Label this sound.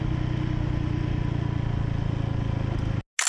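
motorcycle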